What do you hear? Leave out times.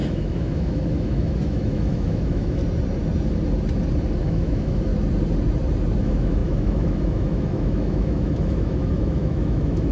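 Jet airliner cabin noise heard from a window seat beside the wing during descent: the steady roar of the turbofan engines and rushing air, with a faint steady hum underneath.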